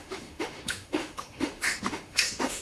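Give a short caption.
Close-miked chewing and crunching as two people eat goat biryani by hand with fresh lettuce leaves: many short, irregular crunches and mouth sounds.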